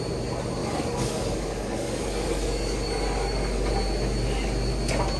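Forklift running steadily as it backs away, drawing its forks out from under the water jet tank; the low running sound drops away near the end.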